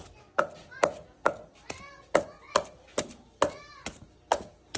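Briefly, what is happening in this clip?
Wooden pestle pounding mashed banana and grated coconut in a wooden mortar.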